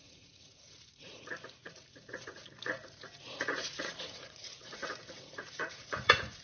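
A knife slicing down through a peeled Cayenne pineapple, with wet, crackly crunching of the juicy flesh and the crinkle of plastic gloves. There are a few louder cracks in the last couple of seconds as the fruit is split apart.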